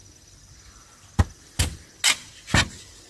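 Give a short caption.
Machete chopping at a bamboo pole: a series of sharp, separate knocks, some in quick runs and some spaced out.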